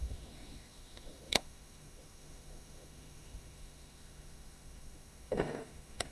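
Steady high-pitched insect buzzing in the grass, with a single sharp click about a second in, and a short rustle followed by another click near the end.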